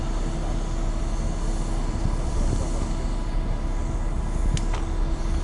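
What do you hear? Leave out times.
CSX Geep diesel-electric locomotives rumbling at low power as they creep through the yard.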